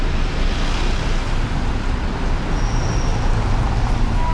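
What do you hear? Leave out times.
City street ambience: a steady rumble of road traffic with the voices of passers-by mixed in.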